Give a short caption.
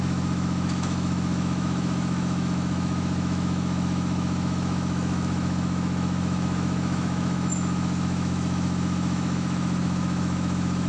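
A heavy construction machine's engine running steadily, a constant low drone that keeps the same pitch throughout.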